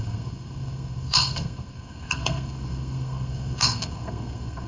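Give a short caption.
Johnson 15 HP outboard's choke solenoid being switched on and off again and again.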